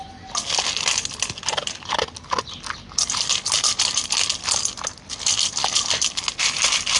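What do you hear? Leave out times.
A dog crunching dry kibble from a stainless steel bowl, the pieces clicking and rattling against the metal. The crunching comes in bursts of mouthfuls with short pauses between them.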